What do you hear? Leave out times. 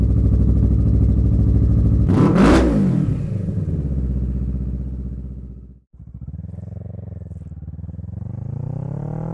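Motorcycle engine under the opening.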